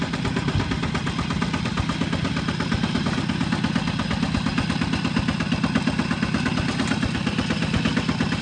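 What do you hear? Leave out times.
Single-cylinder diesel engine of a two-wheel walking tractor running with a rapid, steady beat while it pulls a loaded trailer.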